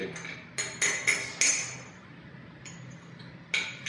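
A teaspoon clinking against a small porcelain espresso cup as coffee is stirred: four quick ringing clinks about a second in. A brief, sharper noise follows near the end.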